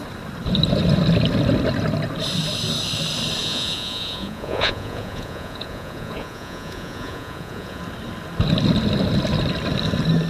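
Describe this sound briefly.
Scuba regulator breathing underwater.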